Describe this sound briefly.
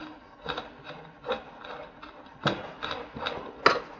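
Pop filter clamp being screwed tight by hand onto a metal microphone arm stand.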